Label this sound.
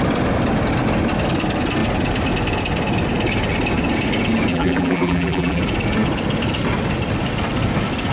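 diesel locomotive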